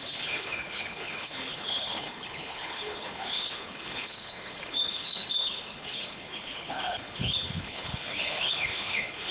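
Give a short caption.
Many small birds chirping and twittering in quick, overlapping short calls, with a couple of faint low thuds.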